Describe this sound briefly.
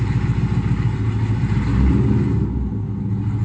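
Cold start of a crew-cab pickup's engine fitted with long-tube headers and a straight-pipe exhaust.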